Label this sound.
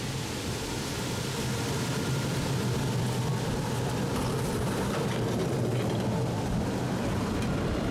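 tram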